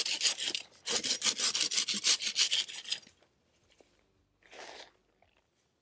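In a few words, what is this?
saw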